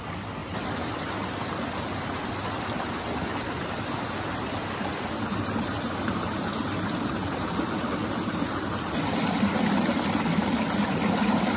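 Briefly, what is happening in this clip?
Shallow rocky river rushing over boulders and small cascades.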